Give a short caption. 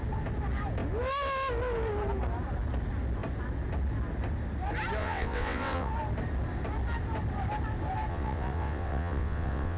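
Log flume boat riding up the chain lift.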